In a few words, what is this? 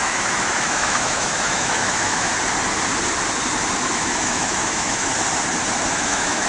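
stream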